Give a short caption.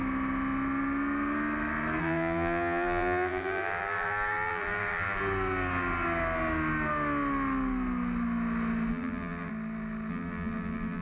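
2008 Yamaha R6's 600 cc inline-four engine at racing revs.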